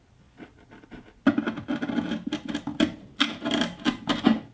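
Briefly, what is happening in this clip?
Hand chisel scoring and paring a shallow hinge mortise in plywood.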